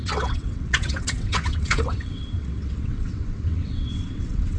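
Water dripping into water: a quick run of drops in the first two seconds, then quieter, over a steady low rumble. A short high chirp sounds twice in the second half.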